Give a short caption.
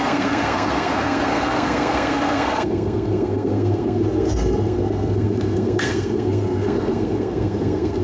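Glass electric kettle heating water to the boil.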